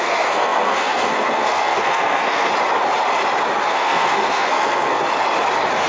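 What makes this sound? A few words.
passenger train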